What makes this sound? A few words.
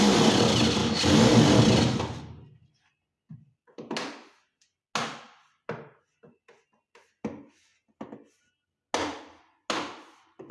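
electric drill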